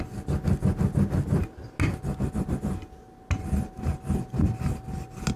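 Wooden rolling pin rolled back and forth over a textured placemat on a slab of clay, a run of low rubbing strokes that pauses briefly in the middle. Two sharp knocks come about two seconds in and a second and a half later.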